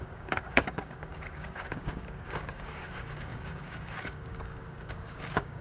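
A cardboard box and a plastic-wrapped cabin air filter being handled and unpacked: scattered sharp clicks and short crinkles of cardboard and plastic, the loudest about half a second in and again near the end.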